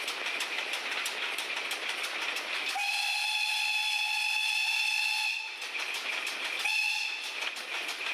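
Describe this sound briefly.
Steam locomotive 1369 running, heard from its footplate, with a steady noise of wheels on the track.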